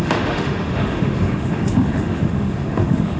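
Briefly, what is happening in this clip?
Many fireworks going off at once: a steady rumble of booms with a few sharp cracks through it.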